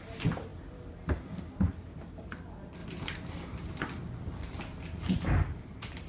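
Scattered light knocks and thumps of wrapped cardboard gift boxes being pushed and shifted on a stack by a toddler's hands, the sharpest about one and a half seconds in and a cluster about five seconds in.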